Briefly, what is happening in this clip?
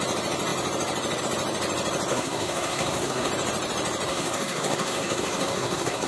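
A small engine running steadily at an unchanging speed, with an even, rattling mechanical chatter.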